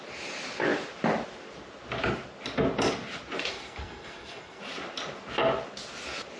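Scattered sharp knocks and clicks as a metal cabinet-hardware drilling jig and a bar clamp are handled and set against a wooden cabinet door, about seven in all, the loudest near five and a half seconds in.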